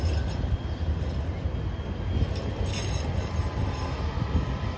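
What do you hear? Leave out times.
Kinkisharyo P3010 light-rail train rolling past on a curve, with a steady low rumble from its wheels and running gear and a faint, thin wheel squeal from the curved track.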